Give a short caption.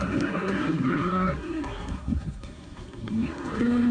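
Shorthorn cows and calves mooing repeatedly, their calls overlapping one another.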